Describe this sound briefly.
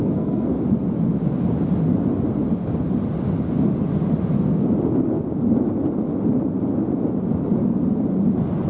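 Steady rush of river white water churning through rapids, with wind buffeting the microphone.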